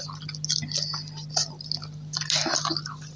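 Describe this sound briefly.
Two people eating spicy Korean instant ramen: slurping noodles and chewing, with many short wet clicks of mouth noise.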